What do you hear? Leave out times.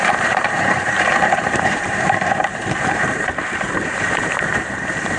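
Dog sled runners sliding over a packed snow trail while the team pulls, a steady scraping hiss with occasional sharp clicks.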